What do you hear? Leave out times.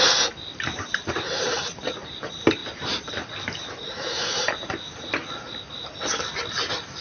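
Close-up eating sounds of people eating rice and beef by hand: small wet chewing and mouth clicks.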